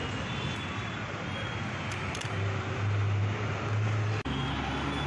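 Steady city street noise from road traffic, with a low engine hum that grows louder in the middle and drops away abruptly near the end. There is a single light click about two and a half seconds in.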